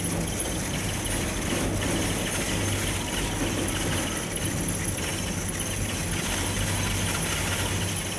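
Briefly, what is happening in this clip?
Gondola lift cabin running down its cable, heard from inside the cabin as a steady low hum with a rumbling noise over it.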